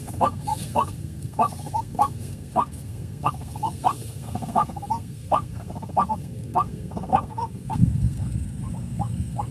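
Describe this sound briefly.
White-breasted waterhen (burung ruak-ruak) calling.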